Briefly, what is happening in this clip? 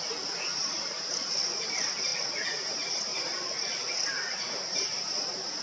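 Steady high-pitched drone of an insect chorus.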